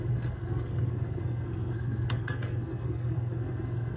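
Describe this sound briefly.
Metal spatula scraping and clinking against a wok as pieces of chicken adobo in thick sauce are lifted out, with scattered sharp clinks.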